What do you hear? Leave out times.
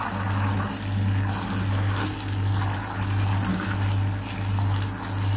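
Sugar syrup boiling hard in a heavy aluminium saucepan for caramel, bubbling steadily as a wooden spoon stirs it; most of the water has cooked off and the sugar is starting to colour.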